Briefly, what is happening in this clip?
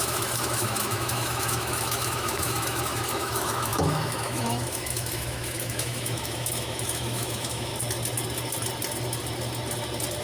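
Fried rice frying in a nonstick pan while a spatula stirs and scrapes it, over a steady low hum.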